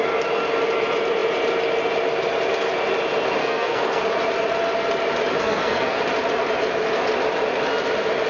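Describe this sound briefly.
An MTH O gauge model Norfolk Southern diesel locomotive pulling a string of freight cars along three-rail track. It makes a steady, even running sound of motor and rolling wheels with a constant hum.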